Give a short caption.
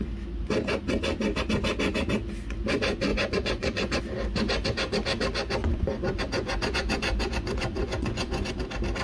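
A coin scratching the coating off a scratch-off lottery ticket in rapid back-and-forth strokes, in runs broken by short pauses.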